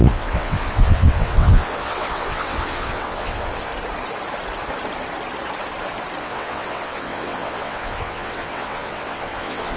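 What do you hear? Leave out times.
Shallow rocky stream running steadily over stones.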